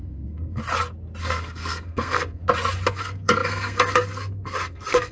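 Metal spoon scraping and rubbing across the bottom of an aluminium baking pan, spreading enchilada sauce, in a series of short strokes about two a second.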